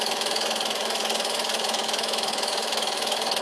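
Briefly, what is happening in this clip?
Steady mechanical whir and hum of an 8mm film projector running.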